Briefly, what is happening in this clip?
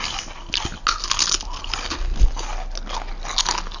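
Close-miked eating of a vegetarian meal set.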